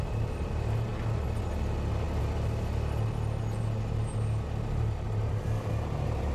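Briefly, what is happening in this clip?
Supercharged Yamaha YXZ1000R's three-cylinder engine running steadily at low revs, heard from inside the cab as the side-by-side creeps along and idles in line behind another machine.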